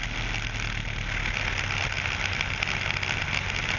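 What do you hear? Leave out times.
Briggs & Stratton Animal single-cylinder four-stroke kart engine running at race speed, recorded on board the kart. The engine note holds fairly steady, with small shifts in pitch.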